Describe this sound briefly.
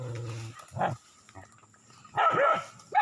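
Dogs barking and yelping in clusters of short, high barks.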